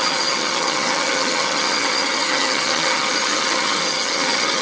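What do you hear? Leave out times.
Powerplus X180 benchtop band saw running steadily with a faint motor whine, its blade cutting thin strips of wood fed along the fence.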